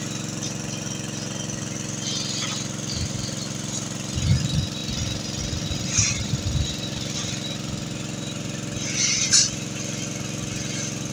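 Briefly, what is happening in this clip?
A diesel excavator engine running steadily at low revs.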